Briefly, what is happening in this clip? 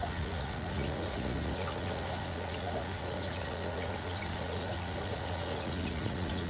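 Steady trickling and splashing of aquarium water, with a low steady hum underneath.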